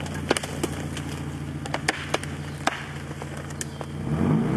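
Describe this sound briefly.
An off-road 4x4's engine runs at low revs as the vehicle creeps over the forest floor, with sharp cracks of twigs and branches under the tyres.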